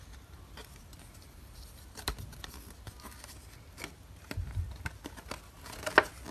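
Folded paper cassette insert being unfolded by hand: scattered paper crackles and rustles, the loudest crackle about five and a half seconds in.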